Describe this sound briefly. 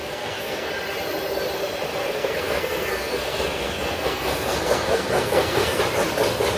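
Double-stack intermodal train's well cars rolling past: a steady rumble and rattle of steel wheels on rail that swells and eases as the cars go by, with a few brief high squeals from the wheels.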